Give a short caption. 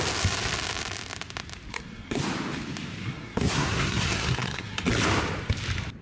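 Aerial fireworks shells bursting one after another at a display.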